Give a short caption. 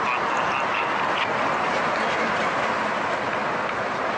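Loud, steady roadside noise of highway traffic passing and a container truck burning, broken by four brief dropouts where the footage is cut.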